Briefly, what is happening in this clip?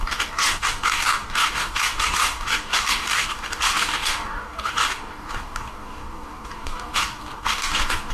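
FangShi ShuangRen 3x3 speed cube turned rapidly by hand in a timed solve: quick runs of plastic clicks and clacks as its layers snap round.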